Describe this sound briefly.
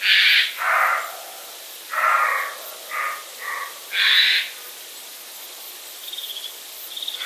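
Wild animal calls.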